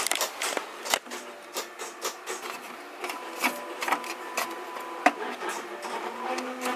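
Desktop printer feeding paper and printing: a run of clicks and rattles, then a steady motor hum with scattered clicks from about a second in, growing stronger near the end.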